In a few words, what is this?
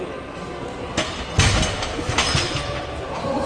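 yell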